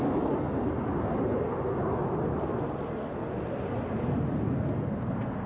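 Jet noise from KAI T-50B Golden Eagle aircraft, each powered by a single General Electric F404 turbofan, flying an aerobatic display: a continuous loud rumble that swells and eases slightly.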